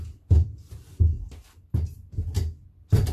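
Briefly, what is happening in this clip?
Metal folding step stool being worked to fold it: a series of about seven knocks and clanks.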